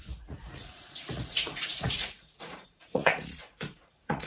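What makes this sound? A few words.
water tap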